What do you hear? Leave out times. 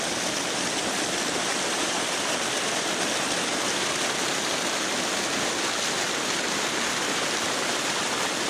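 Dense school of common carp spawning in shallow water, thrashing at the surface: a continuous mass of splashing and churning water.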